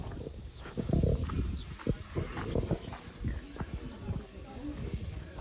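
Irregular footsteps and light knocks on a village path while walking.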